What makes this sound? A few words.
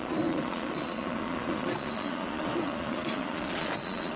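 tractor engine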